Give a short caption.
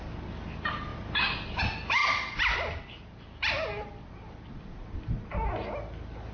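A pug puppy and a Shih Tzu mix trading short, high yips and whines through a wire pen, many brief calls in quick runs, some sliding down in pitch. There are a few low thumps between the calls.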